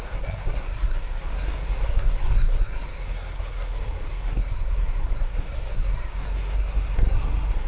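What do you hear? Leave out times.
Jeep Wrangler Rubicon engine running at low revs as the short-wheelbase 4x4 crawls up a steep rock step.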